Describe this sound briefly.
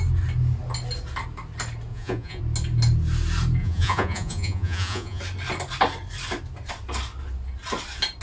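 Irregular metallic clinks and taps of hand tools and small steel parts being worked loose on a Lister D engine's crankcase during a strip-down, over a low hum.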